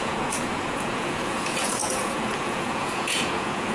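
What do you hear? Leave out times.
Steel bowl and wire skimmer clinking against the rim of a steel pot as drained soaked rice is tipped in, a handful of scattered clinks.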